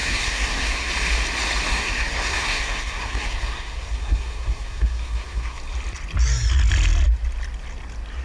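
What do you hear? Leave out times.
Breaking whitewater rushing and churning right at a camera held low at the water's surface, with a heavy low rumble.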